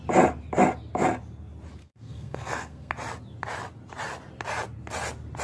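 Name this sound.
wood rasp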